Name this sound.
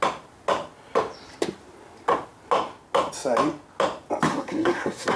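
engine cylinder block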